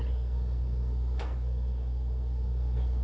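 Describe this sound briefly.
Truck-mounted borewell drilling rig running steadily, its engine giving a loud, low, even drone.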